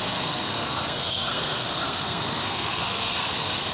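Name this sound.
ambience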